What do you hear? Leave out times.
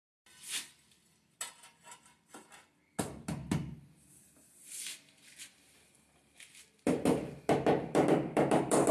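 Rubber mallet tapping ceramic wall tiles to bed them into fresh tile adhesive: several quick runs of dull knocks.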